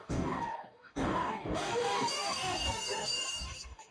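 Wrestling crowd shouting and cheering, with two sharp thuds on the ring mat less than a second apart, typical of a referee's pinfall count. The noise dies down just before the end.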